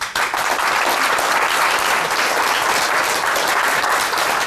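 An audience applauding. Many hands clap densely together; the applause breaks out all at once and keeps up steadily.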